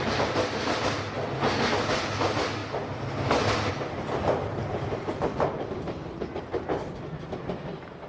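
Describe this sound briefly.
485-series electric limited express train passing over a railway bridge.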